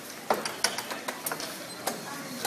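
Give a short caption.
Clicks, rattles and knocks of a wheeled monitor stand being pushed through swinging doors and along a hard floor.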